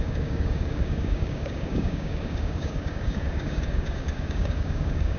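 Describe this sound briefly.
Steady low rumble of distant road traffic, with no single vehicle standing out.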